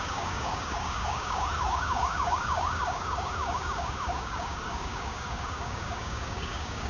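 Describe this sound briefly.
Water spilling over a stone fountain wall with a steady rush.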